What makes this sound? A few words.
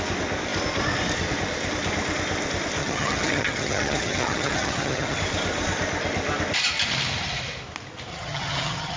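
vehicle engine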